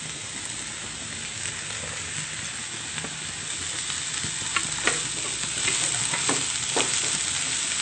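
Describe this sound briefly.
Diced potatoes and carrots sizzling in hot oil in a kadai as they are stirred with a spatula, with a few scrapes and knocks of the spatula against the pan.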